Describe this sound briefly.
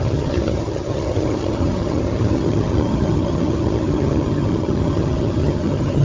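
Vintage Fedders window air conditioner running in cooling mode: a steady hum from its fan and rotary compressor with a constant mid-pitched tone.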